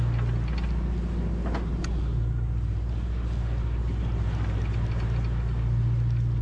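Boat engine running with a steady low drone, and water washing around the hull.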